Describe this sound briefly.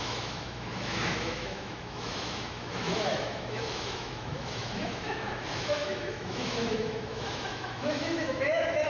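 Hard breathing of an athlete under exertion.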